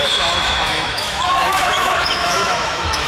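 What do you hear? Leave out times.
Indoor volleyball play in a large hall: players shouting and calling, ball strikes, and short high squeaks of sneakers on the wooden court, all echoing.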